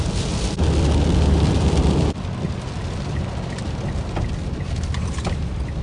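Car road noise heard from inside the cabin at night: a steady low rumble of engine and tyres that drops abruptly to a quieter rumble about two seconds in.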